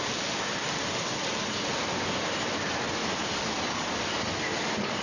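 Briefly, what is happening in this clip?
Steady noise of a motor stator assembly line running, with a few faint clicks from the machines.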